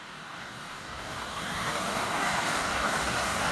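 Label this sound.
electric train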